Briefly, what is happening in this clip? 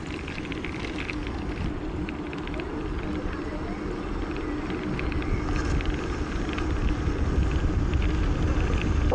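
Bicycle riding on a paved path: low rumble and wind buffeting the microphone.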